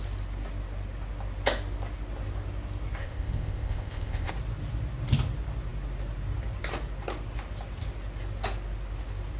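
A small product box and its packaging being handled and opened by hand: a few scattered sharp clicks and taps, two of them louder, over a steady low hum.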